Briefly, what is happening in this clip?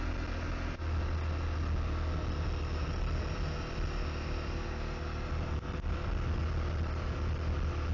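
Motorcycle being ridden at road speed: engine note with wind and road noise, its pitch rising and falling in the first part.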